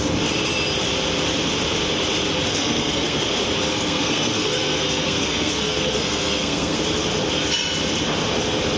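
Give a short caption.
Horizontal metal-cutting band saw running steadily, its motor humming and the blade cutting a steel bar with a high hiss.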